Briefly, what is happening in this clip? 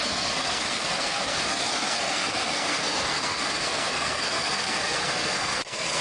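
Water pouring steadily from carved stone spouts and a small cascade into a pool.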